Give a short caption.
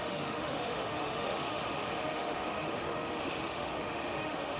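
Twin rear-mounted turbofan engines of a Bombardier Global business jet on its landing roll. The jet noise is loud and steady.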